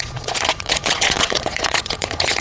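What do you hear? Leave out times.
A MetaZoo trading-card booster pack's stiff foil wrapper being crinkled and torn open by hand: irregular crackles throughout.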